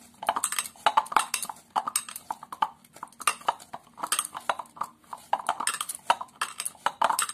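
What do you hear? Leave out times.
Wheat-flour dough being kneaded by hand in a white bowl.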